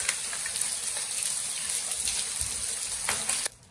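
Heavy rain pouring onto a flooded concrete courtyard: a steady hiss with scattered sharp taps. It cuts off suddenly near the end.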